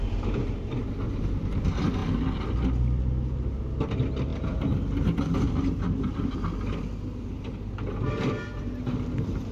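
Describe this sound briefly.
Caterpillar hydraulic excavator at work.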